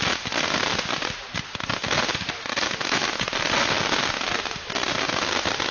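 Fireworks display with many aerial shells bursting together: a loud, dense, unbroken crackle of rapid sharp pops and bangs.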